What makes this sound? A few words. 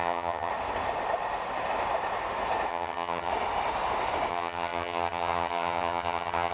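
freight train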